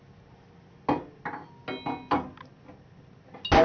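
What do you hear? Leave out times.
Cast-iron lathe tool rests being swapped by hand: a string of metal clanks and clinks, some briefly ringing, as one rest is pulled from the banjo and a shorter one is picked up and fitted.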